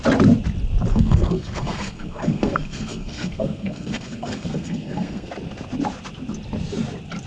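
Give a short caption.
A freshly landed flathead being handled in a landing net on a boat's deck: irregular knocks, rustles and thumps of the fish, net and hands against the deck.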